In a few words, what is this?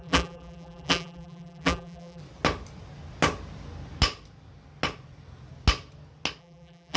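hammer on anvil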